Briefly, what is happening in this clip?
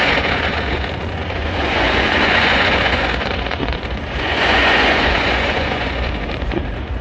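Fireworks crackling.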